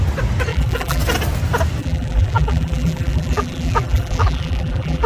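Inca terns calling: a run of short clucking notes, about a dozen at uneven spacing, over a steady low rumble.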